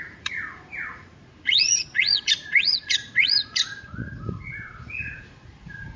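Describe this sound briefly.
White-rumped shama singing: loud, clear whistled phrases separated by short pauses.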